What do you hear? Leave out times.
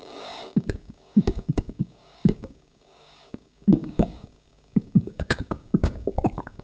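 Improvised extended-technique vocal sounds.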